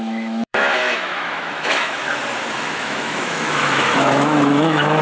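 A red mid-engined Ferrari V8 drives past close by. After a break just under half a second in, a Ferrari 812 Superfast's V12 accelerates away, its engine note climbing and loudest about four and a half seconds in.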